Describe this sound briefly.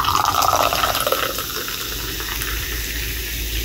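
Carbonated sparkling water poured from an aluminium can into a small glass tumbler.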